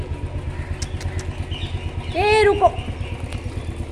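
A small engine idling with a steady low putter.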